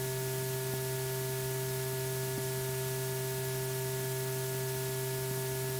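Steady electrical hum with hiss from an old film soundtrack, and no other sound.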